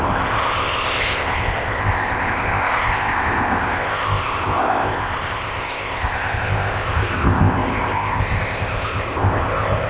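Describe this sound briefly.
Jet engines of an Airbus A380-800 running as the airliner rolls on the ground: a continuous, steady jet noise with a deep rumble underneath.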